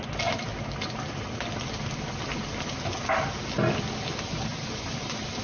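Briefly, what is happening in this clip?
Hot oil sizzling steadily in a non-stick wok.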